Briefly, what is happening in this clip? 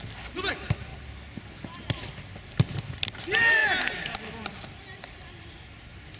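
Football being kicked on an artificial-turf pitch.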